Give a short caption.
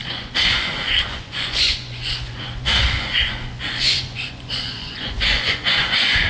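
A person's loud, breathy gasps and snorts in irregular bursts.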